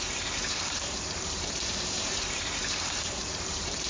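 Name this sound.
water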